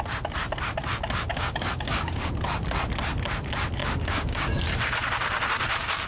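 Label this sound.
tire scrubbing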